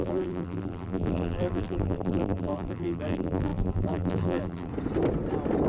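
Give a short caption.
Wind buffeting the microphone of a camera riding in the sidecar of a moving electric scooter, a steady rumbling noise throughout.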